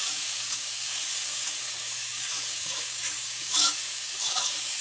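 Sliced onions sizzling in hot oil in a pan as they brown, while a fork scrapes and clicks against the pan stirring them; the loudest scrape comes a little before four seconds in.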